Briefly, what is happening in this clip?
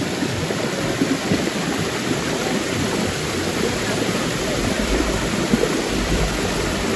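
Steady rush of a waterfall and stream pouring over rocks.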